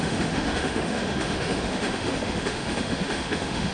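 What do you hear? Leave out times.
Freight train cars, autoracks and covered hoppers, rolling past: a steady rumble of steel wheels on rail with rhythmic clacking over the joints.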